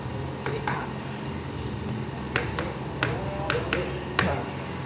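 Light metallic clinks and taps, about eight of them at irregular spacing, as parts are handled against a bare car engine block during reassembly. Some ring briefly. A steady hum runs underneath.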